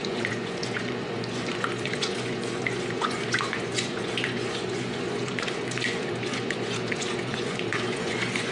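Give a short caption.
Wire whisk stirring thick gram-flour batter in a stainless steel bowl, its wires clicking and scraping against the steel again and again, over a steady low hum.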